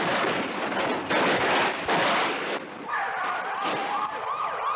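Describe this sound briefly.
A 1974 Lincoln Continental Mark IV rolling over and sliding on its roof: loud crunching and scraping of the metal body on the pavement, in several heavy crashes.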